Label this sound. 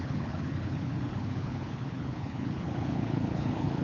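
vehicle engine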